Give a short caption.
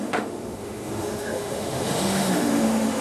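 Metal parts of a disassembled electric hand planer clicking and knocking as they are handled.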